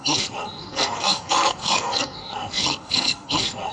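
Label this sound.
monkey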